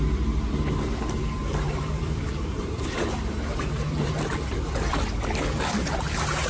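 Shallow muddy floodwater splashing and sloshing as bare feet in flip-flops wade and stir through it, over a steady low background noise. The splashes come thicker from about two and a half seconds in.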